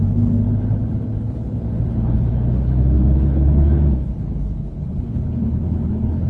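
Bus engine running under way, heard from inside the cabin: a steady low hum that grows louder from about one and a half seconds in, then falls away suddenly about four seconds in.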